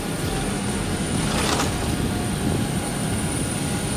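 Steady roar of aircraft engines, with a thin high whine running through it.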